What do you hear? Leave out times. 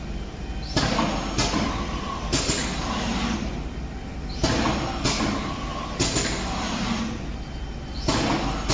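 Semi-automatic flat screen printing machine cycling.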